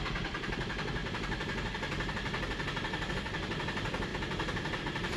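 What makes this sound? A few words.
car starter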